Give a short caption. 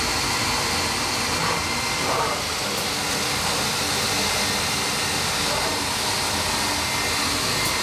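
WEEKE CNC woodworking machining center running, a loud, steady whirring noise without let-up.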